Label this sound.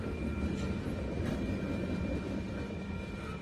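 freight train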